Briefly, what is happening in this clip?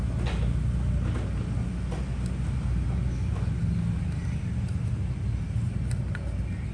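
A steady low rumble.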